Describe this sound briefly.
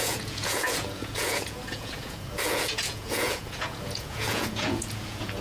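Bowls and chopsticks being handled at a meal table: a string of about nine short clatters.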